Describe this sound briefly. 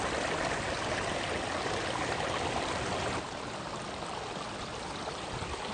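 Shallow stream running over a dirt bed: a steady trickling rush of water.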